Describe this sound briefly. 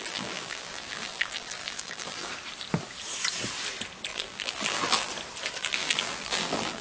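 A pet animal chewing food from a bowl, with many small, irregular wet clicks of its mouth.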